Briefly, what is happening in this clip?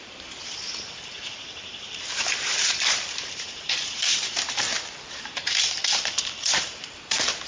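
Husk sheaths being torn off harvested bamboo shoots by hand.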